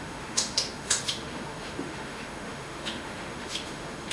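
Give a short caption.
Cooked shrimp being peeled by hand.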